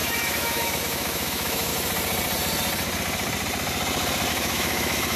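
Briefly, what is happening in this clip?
Homemade band sawmill running and sawing teak logs: a steady machine drone with the blade rasping through the wood.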